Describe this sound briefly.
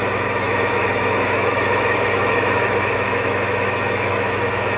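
Steady static hiss with a low hum coming from a General Lee CB-style radio's speaker: a received signal carrying no voice.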